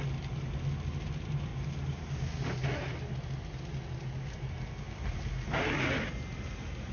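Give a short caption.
Car cabin noise from a moving car on a wet road: a steady low engine and road hum.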